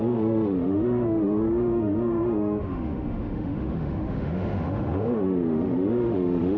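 250cc four-stroke motocross bike engine heard from onboard, revving up and down rapidly under hard throttle in deep sand. The note drops back about two and a half seconds in, then climbs and wavers again near the end.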